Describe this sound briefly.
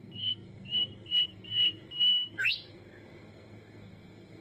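A bimoli (golden whistler) singing repeatedly.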